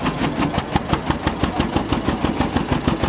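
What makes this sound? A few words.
locomotive engine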